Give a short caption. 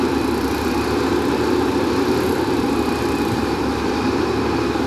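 Heavy earthmoving machine's diesel engine running steadily.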